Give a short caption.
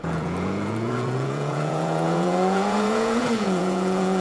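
Yamaha YZF-R6 (RJ11) inline-four sportbike engine with wind rush.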